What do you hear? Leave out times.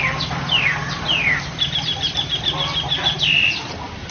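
Birds calling: three downward-sweeping whistles.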